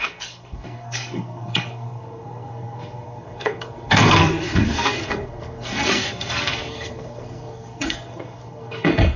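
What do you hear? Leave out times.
A metal sheet pan holding a parchment-lined cheesecake being handled on a tiled counter with paper rustling.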